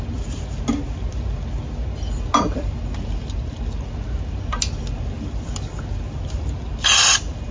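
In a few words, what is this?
spray can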